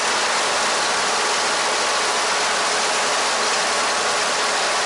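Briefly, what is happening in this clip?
Iseki ER470 combine harvester running while it cuts rice, a steady diesel-and-machinery drone.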